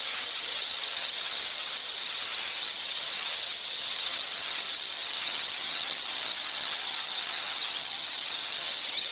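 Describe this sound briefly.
Steady rushing noise of riding a tandem bicycle through a road tunnel, echoing off the walls.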